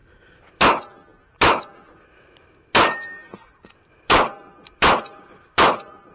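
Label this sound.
pistol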